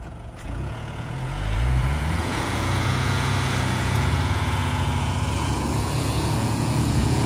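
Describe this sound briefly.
SUV engines revving hard in several long surges with short lulls between, wheels spinning and churning through mud, as one vehicle pulls another stuck one out of the mud on a recovery strap.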